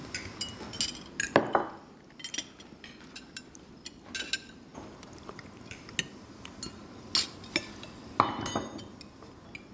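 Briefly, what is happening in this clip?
Forks and knives clinking and tapping on china dinner plates, with an occasional clink of glass: many sharp, irregular clicks of people eating at a table.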